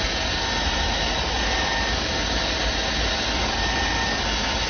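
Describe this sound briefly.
Steady whirring noise with a few faint, thin whining tones coming and going above it; the level does not change.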